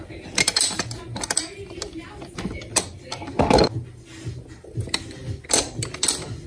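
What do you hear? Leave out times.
Steel gears and shift forks of a Mitsubishi 6DCT470 twin-clutch transmission being handled and seated by hand. They make irregular light metallic clicks and clinks, with a few louder knocks.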